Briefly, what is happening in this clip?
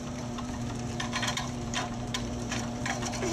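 Treadmill drive motor running the ghost rig's bicycle-rim drive wheels with a steady hum.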